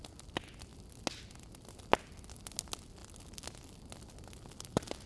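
Wood fire burning in a wood stove, crackling with scattered sharp pops, the loudest a little over one and a half seconds in, over a faint steady hiss.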